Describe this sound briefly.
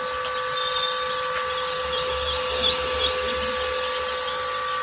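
Newly hatched ducklings shuffling and scratching on the floor of an incubator tray, over a steady electrical hum.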